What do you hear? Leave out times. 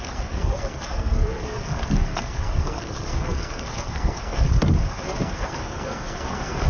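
Paddles stroking through the water and water washing along the hull of a multi-person canoe under way, with wind rumbling on the microphone. A couple of sharp knocks stand out.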